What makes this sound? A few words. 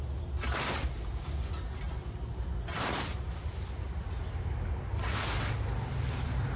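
scythe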